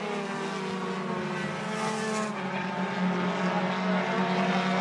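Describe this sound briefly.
Several four-cylinder compact stock cars racing in a pack, their engines running hard, with the pitch rising and falling over and over as the cars accelerate and lift around the oval.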